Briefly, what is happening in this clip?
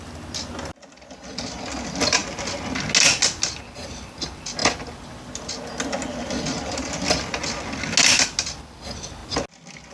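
Marble-run automaton running: its gear-motor-driven auger and linkage turn with a steady low rattle.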